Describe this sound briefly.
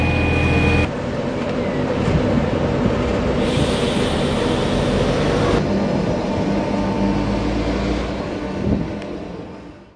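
A Transilien double-deck electric train at a station platform, heard in several short cuts.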